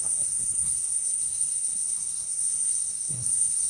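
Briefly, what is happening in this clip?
Butane soldering iron burning with a steady high-pitched gas hiss as its tip heats the solder under a TV backlight LED.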